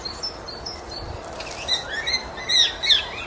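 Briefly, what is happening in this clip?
Rose-ringed parakeets and other birds calling.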